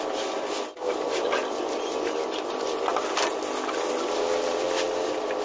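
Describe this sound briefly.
Cattle feeding from a trough of freshly cut elephant grass: rustling and crunching as they pull at and chew the stalks.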